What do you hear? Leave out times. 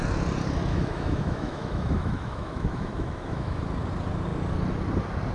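Wind buffeting an action camera's microphone on a moving bicycle, a dense, steady rumble, mixed with road traffic passing.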